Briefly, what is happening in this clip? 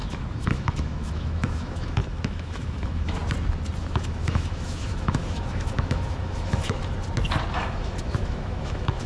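Basketball bouncing on an asphalt court, a string of sharp, irregularly spaced thuds over a steady low rumble.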